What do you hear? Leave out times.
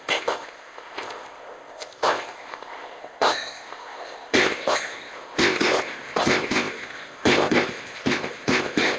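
Gunfire from several shooters at a range.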